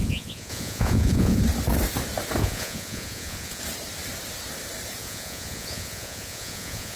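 A quick run of about six short high bulbul chirps at the nest, then a couple of seconds of loud low rumbling and knocks, over a steady background hiss with one more faint chirp.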